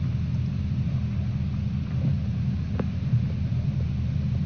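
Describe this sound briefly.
A steady low rumble, even in level.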